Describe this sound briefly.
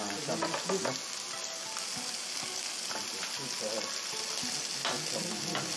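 Beef rib steak and sliced zucchini, eggplant and mushrooms sizzling steadily on the hot plates of an electric contact grill, with a few sharp clicks of metal tongs against the grill.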